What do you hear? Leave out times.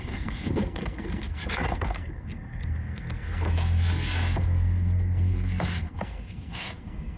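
Sheets of decorative craft paper and their packaging being handled: faint rustling and crinkling in irregular strokes, with tearing sounds.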